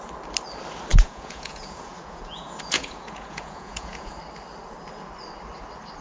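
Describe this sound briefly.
A cast with a spinning rod.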